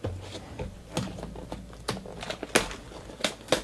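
Hands handling sealed trading-card packs and a hobby box's plastic shrink-wrap, which is being torn off: a run of sharp crinkles and clicks, loudest a little under three seconds in and twice more near the end.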